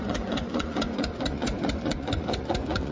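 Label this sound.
tractor engine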